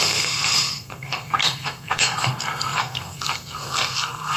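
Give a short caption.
A person biting off and chewing mouthfuls of microwaved broccoli, with many short, irregular crunches, a few of them louder.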